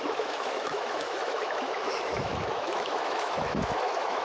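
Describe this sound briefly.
Creek water rushing steadily through a sluice box and over its riffles.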